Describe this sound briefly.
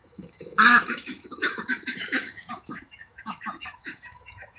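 A flock of domestic ducks feeding.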